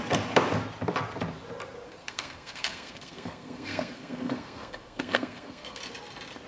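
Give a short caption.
Wire being threaded and pulled by hand through drilled holes in a cracked plastic car bumper.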